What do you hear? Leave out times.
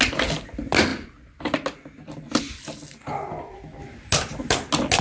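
Puppy dragging and pushing a plastic bucket across stone paving: irregular knocks and thumps of the bucket on the tiles with scraping between, a few sharp knocks much louder than the rest.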